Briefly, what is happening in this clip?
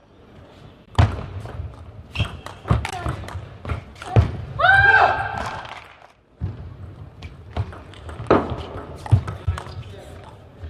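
Table tennis rallies in a large hall: the plastic ball clicking off rackets and table, with several hard knocks.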